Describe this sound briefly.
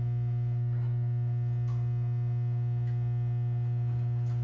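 Steady low mains hum of two 150 kVA transformers.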